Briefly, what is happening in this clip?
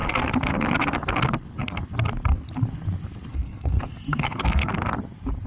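Spinning rod and reel being worked while a hooked fish is reeled in: handling clicks.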